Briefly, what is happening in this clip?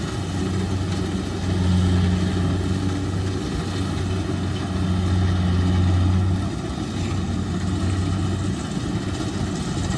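Kubota DC-70 Plus combine harvester running under load as it cuts and threshes rice.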